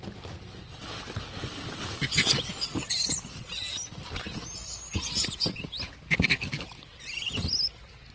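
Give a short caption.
A cardboard box of apples rustling and knocking as gray langurs and a person reach in and handle the fruit: scattered short rustles and knocks.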